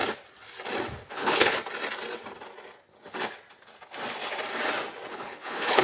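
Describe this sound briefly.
Roof rake dragged through deep snow on a shingled roof in repeated scraping pulls, snow crunching and sliding off the eaves, with a few sharp clicks.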